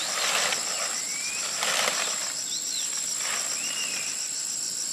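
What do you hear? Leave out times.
Forest ambience: insects buzzing in a steady high drone and birds giving short chirping calls.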